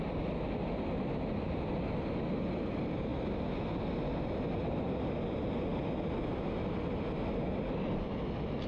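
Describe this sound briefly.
Sandblasting rig running.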